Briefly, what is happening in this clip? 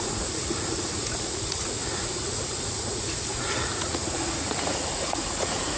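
Insects buzzing steadily, a high, even drone.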